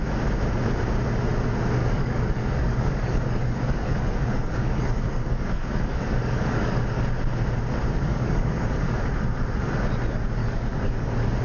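Inside the cabin of a 2014 Ford Fiesta ST at track speed: a steady drone from its turbocharged 1.6-litre four-cylinder under load, mixed with wind and road noise.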